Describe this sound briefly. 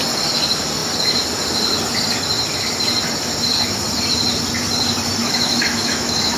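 Outdoor insect chorus.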